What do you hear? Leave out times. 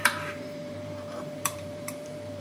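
Light clicks of a metal spatula against a baking tray and glass plate as syrup-soaked pastries are lifted out.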